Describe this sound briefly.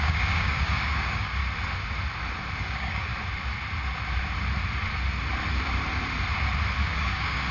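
Honda Transalp V-twin motorcycle riding along a gravel road: the engine running under way beneath heavy wind rush on the camera microphone and the hiss of tyres on loose gravel.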